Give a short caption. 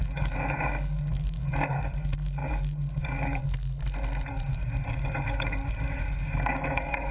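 Mountain bike riding a dirt trail, heard from a camera mounted on the bike or rider: a steady low wind and road rumble with stretches of clattering from the bike over the bumpy ground.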